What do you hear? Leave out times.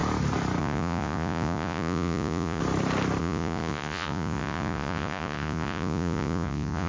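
Royal Enfield Bullet's single-cylinder engine running steadily at riding speed, heard from the rider's seat. A rushing wind noise lies over it, with a few short gusts.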